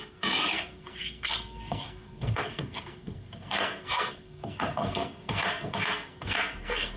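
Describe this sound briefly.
Chef's knife cutting raw potato into small pieces on a wooden chopping board: a quick, irregular run of knocks as the blade hits the board, broken by short pauses.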